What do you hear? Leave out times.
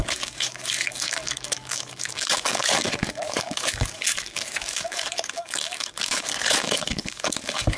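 Foil wrappers of basketball card packs crinkling and tearing as the packs are handled and ripped open.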